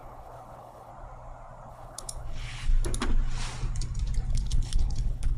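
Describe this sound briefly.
Computer keyboard and mouse clicking.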